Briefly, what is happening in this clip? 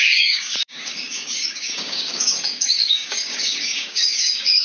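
Cockatiels calling in a breeding cage: a dense, continuous stream of rapid high chirps and calls.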